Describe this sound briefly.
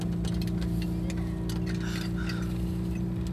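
Citroën Acadiane's air-cooled flat-twin engine running steadily at an even speed while towing, heard from inside the van, with scattered light clicks and rattles.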